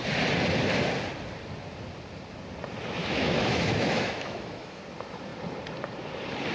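Small sea waves breaking and washing up a sandy beach, three surges of wash that swell and fade about three seconds apart.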